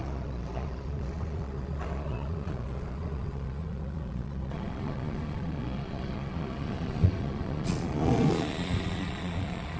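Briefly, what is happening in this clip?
Cristanini decontamination spraying equipment running with a steady mechanical hum.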